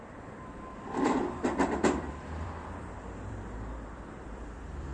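About four sharp clanks in quick succession, about a second in, from the manual sheet-metal bending machine being handled, followed by a low steady hum.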